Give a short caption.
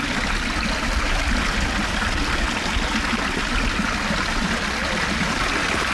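Wind buffeting an action camera's microphone: a gusty low rumble over a steady rushing hiss.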